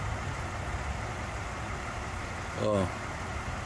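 A car engine idling, a steady low rumble.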